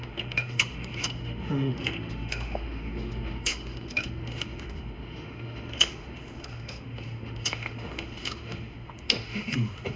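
Plates and cutlery clinking now and then at a meal, as scattered sharp clicks over a low steady hum.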